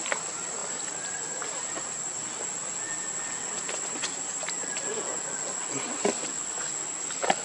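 Steady high-pitched insect drone of crickets or cicadas, with a few short soft clicks and faint brief chirps over it; the sharpest click comes about three-quarters of the way in.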